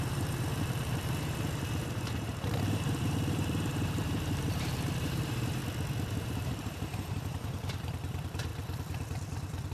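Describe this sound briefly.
Harley-Davidson Sportster 72's air-cooled 1200 cc V-twin running at a steady cruise, heard from the rider's seat.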